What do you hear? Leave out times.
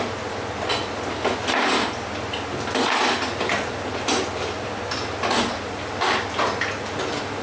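Metal kitchen utensils and pans clinking and clattering: about a dozen irregular sharp knocks, over a steady low hum.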